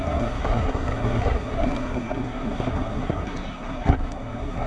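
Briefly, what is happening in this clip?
Motorcycle engine running under way.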